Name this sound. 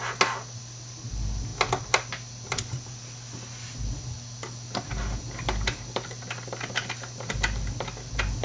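parts handling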